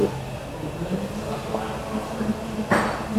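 Steady low hum under faint public-place background noise, with a brief hiss about two and a half seconds in.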